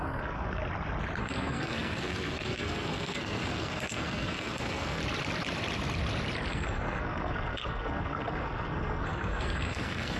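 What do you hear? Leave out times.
Creek water running steadily, with scattered sharp clicks and clacks from a metal-handled balisong being flipped.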